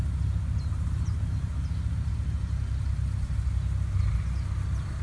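Tractor's diesel engine running with a steady low rumble.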